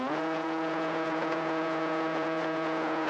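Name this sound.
RC plane motor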